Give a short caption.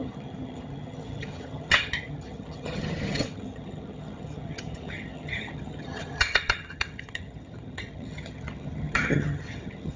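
Kittens eating wet food from stainless steel bowls, the metal bowls clinking and knocking now and then.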